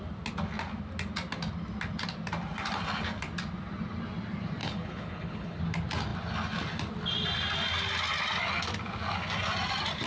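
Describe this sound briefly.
Battery-powered toy RC jeep driving in spurts across artificial turf: its small electric motor and plastic gears whir.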